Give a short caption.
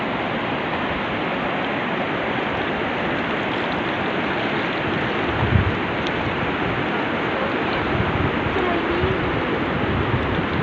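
Fast-flowing whitewater of the Lidder River rushing over rapids: a steady, even rush of water.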